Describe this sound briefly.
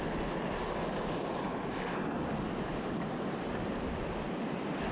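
Small surf waves washing in the shallows, mixed with wind buffeting the camera microphone.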